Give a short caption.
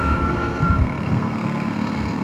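Motorcycle engine running at road speed in city traffic, with a steady engine pitch and wind rumbling on the microphone.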